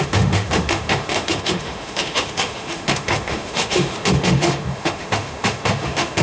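Paintbrush dabbing and scrubbing acrylic paint onto a canvas on an easel: quick, irregular taps, several a second, each with a dull thump from the canvas.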